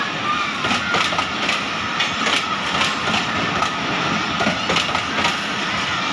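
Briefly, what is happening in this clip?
Passenger coaches rolling past close by: the wheels clack at regular beats over the rail joints above a steady rumble of the running gear.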